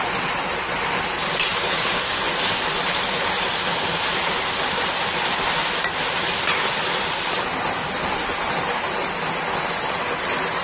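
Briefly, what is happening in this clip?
Potato slices deep-frying in hot oil in a wok: a steady sizzle, with a spatula now and then scraping and knocking against the pan as the chips are stirred.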